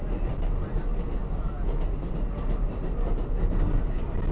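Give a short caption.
An R188 subway train running at speed, heard from inside the car: a steady, loud rumble of wheels on the track with faint scattered ticks.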